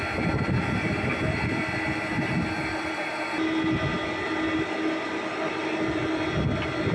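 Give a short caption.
Three-roll plate bending machine running with a steady mechanical hum, with irregular louder low rumbles and knocks as the steel plate is rolled into a shell.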